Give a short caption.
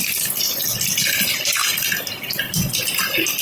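Milk split with lemon juice being poured through a cotton cloth in a strainer.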